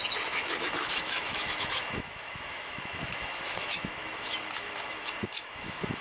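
A metal hive tool scraping a wooden frame wedge bar clean. A quick run of rasping strokes comes about half a second in, then slower, scattered scrapes.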